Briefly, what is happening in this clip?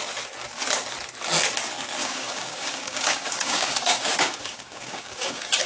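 Inflated white latex modelling balloons squeaking and rubbing against each other and the hands as the loops are twisted and pressed together, in irregular squeaks and rustles.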